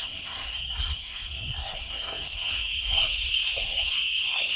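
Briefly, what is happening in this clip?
Chorus of frogs and toads calling from flood water after heavy rain.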